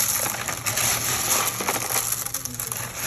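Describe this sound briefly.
Broken ceramic tile pieces clinking and rattling against each other as a gloved hand stirs and sifts through a tub of them: a dense, continuous clatter of small hard chips, with a few brief pauses.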